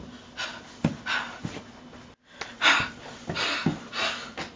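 A person breathing hard in a string of quick, noisy breaths, with a few soft thumps among them.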